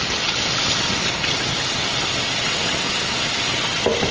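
Kitchen faucet running in a steady stream into a stainless steel sink, with hands being washed under the water.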